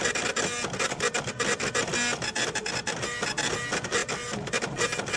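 Desktop FDM 3D printer printing: its stepper motors sing in quickly shifting tones as the print head moves back and forth, with rapid ticking and a steady hiss underneath.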